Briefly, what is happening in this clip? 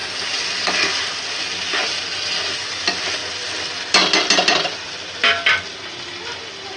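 Rice and masala sizzling in a kadai as they are stirred together with a spatula.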